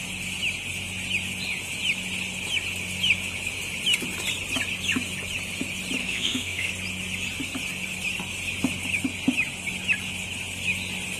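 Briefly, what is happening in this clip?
A large flock of nine-day-old broiler chicks peeping continuously: many short, high peeps overlapping into a dense chorus. A steady low hum runs underneath.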